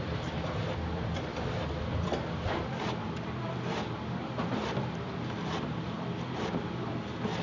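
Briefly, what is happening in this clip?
Irregular sharp knocks and clicks of kitchen prep work.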